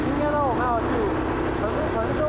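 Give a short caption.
Motorcycle riding at road speed: a steady engine hum and low wind rumble on the rider's camera microphone, with a person's voice over it.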